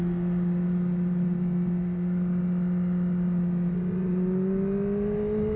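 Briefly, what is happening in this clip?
Honda CBR600RR inline-four sport bike engine running hard on track.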